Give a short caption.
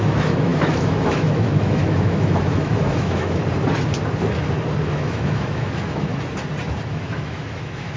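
Tram running along the track, heard from inside the driver's cab: a steady rumble of wheels and running gear, with scattered clicks of the wheels over rail joints.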